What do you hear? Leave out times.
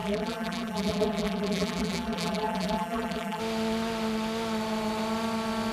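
Quadcopter drone's motors and propellers humming steadily, heard from the drone's own microphone.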